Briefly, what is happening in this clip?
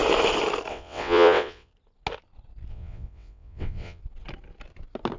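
Handling noise from a small plastic pot of gritty succulent potting mix.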